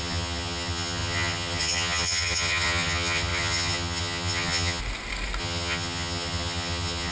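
Mountain bike rolling past on a stony dirt trail, its drivetrain ticking and rattling, loudest from about one and a half to three seconds in.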